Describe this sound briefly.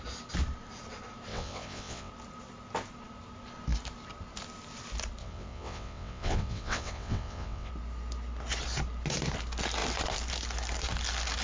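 Trading-card boxes being torn open and handled: sharp knocks of boxes being set down and two longer spells of crinkling and tearing as the wrapped card packs are pulled out and spilled onto the table.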